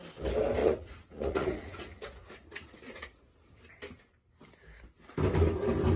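Knocks, clicks and rubbing of metal pipe fittings being handled and pushed into place on a gas boiler. A much louder sound cuts in near the end.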